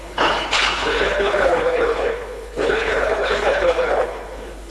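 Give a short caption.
Men's voices talking and calling out in a gym hall, with the thud of a loaded barbell dropped to the platform after an overhead lift.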